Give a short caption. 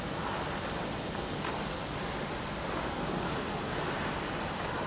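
Steady background noise of an ice rink, with a few faint clicks.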